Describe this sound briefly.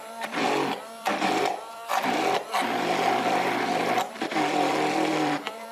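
Handheld immersion blender running in a plastic tub, its blade churning a thick mix of cottage cheese and flaxseed oil into a creamy emulsion. The motor note dips and picks up again several times.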